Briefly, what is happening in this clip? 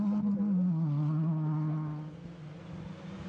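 Rally cars at full throttle on a gravel stage, one after another: engines held at high revs with quick gear changes, the pitch dropping sharply as each car goes by.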